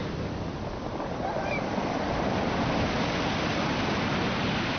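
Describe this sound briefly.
Sea surf breaking and foaming white water rushing up the shore.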